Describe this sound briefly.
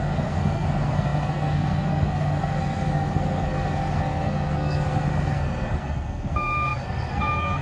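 Shantui crawler bulldozer's diesel engine running steadily as it works.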